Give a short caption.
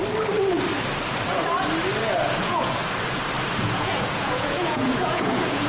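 Paper pulp and water pouring from buckets onto a large papermaking mould and draining through its screen into a vat.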